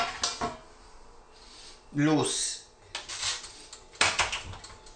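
A series of sharp clinks and knocks of kitchenware being handled at a home oven as a bowl of pizza dough is set inside.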